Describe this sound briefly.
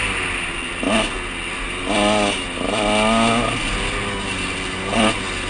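KTM 150 SX dirt bike's single-cylinder two-stroke engine being ridden hard, its pitch climbing and dropping again and again as the throttle is opened and closed.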